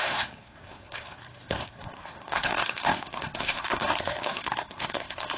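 Plastic shrink-wrap on a movie disc case crinkling and tearing as it is peeled off by hand. It comes in irregular crackly bursts, busiest from about two and a half seconds in.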